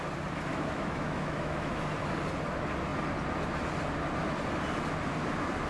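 Intercity coach cruising at highway speed, heard from inside the front of the cabin: a steady engine hum under even road and tyre noise.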